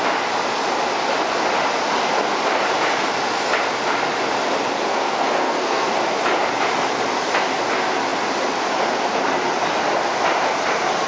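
Eight-car R68A subway train pulling into an underground station, a loud, steady rush of running noise with the wheels clicking over the rail joints.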